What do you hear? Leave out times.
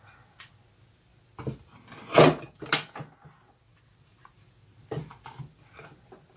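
Scattered knocks and clicks of hand work at a hobby bench, handling small wooden dowel pieces and tools.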